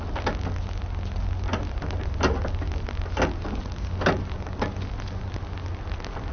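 Welded steel chain of a homemade mirror bracket clinking as it is twisted by hand to take up slack: a string of light metal clicks at irregular intervals over a steady low rumble.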